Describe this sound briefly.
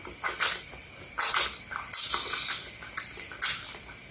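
Close-up eating of fried instant noodles: irregular chewing and mouth smacking with crunchy bites, in uneven clusters.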